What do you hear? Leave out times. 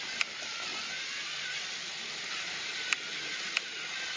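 Battery-powered toy train running on plastic track.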